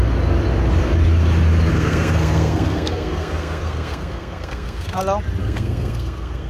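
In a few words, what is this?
sprayer engine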